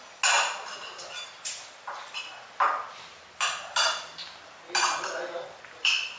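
Young kittens mewing in short, high cries, about one or two a second, each cry fading quickly.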